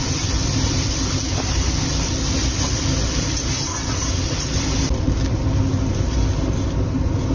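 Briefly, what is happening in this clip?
Food frying in oil in a wok with a steady sizzle, stirred and scraped with a metal spatula.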